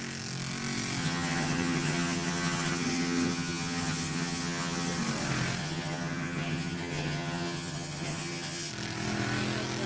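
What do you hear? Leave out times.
Lifted Chevrolet S-10 Blazer on oversized mud tires driving through a mud bog, its engine revving hard and repeatedly, the pitch rising and falling as the tires spin in deep mud.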